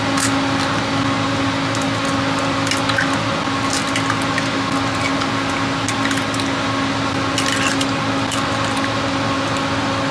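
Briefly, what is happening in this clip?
A steady machine hum with a constant low tone, like a running fan or appliance motor, with a few light clicks and cracks as eggs are broken by hand.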